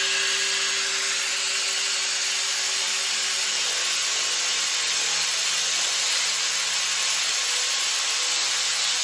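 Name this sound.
angle grinder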